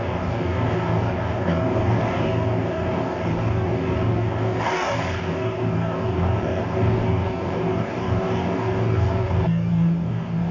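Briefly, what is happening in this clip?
Maserati GranTurismo MC Trofeo race car's V8 engine running loudly at steady revs.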